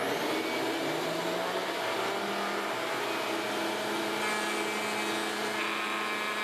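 Table-mounted router spinning a bearing-guided rabbeting bit at full speed while a ring workpiece is fed around it, cutting a shallow first-pass rabbet. The steady high-pitched motor whine with cutting noise starts abruptly just after the beginning and holds an even level.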